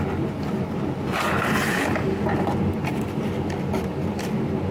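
Cardboard model-train box handled and its white insert tray slid out, with a scraping rustle about one and a half seconds in, then a few light clicks.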